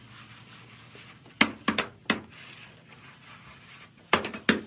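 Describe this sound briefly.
Sharp knocks and scrapes of a worker filling and levelling a cement tile mould at a hand-operated tile press, in short clusters of two or three, over a faint steady hum.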